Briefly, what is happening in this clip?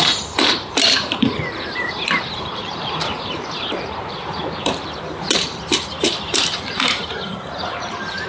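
Flatbread dough frying in oil in a wide steel pan, a steady sizzle with scattered pops.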